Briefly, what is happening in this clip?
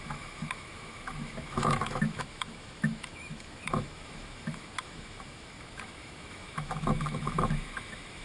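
House sparrows at a wooden feeder, pecking and scrabbling: irregular knocks and taps on the wood and the hanging fat ball, some in short scuffling clusters, with a few single sharp clicks.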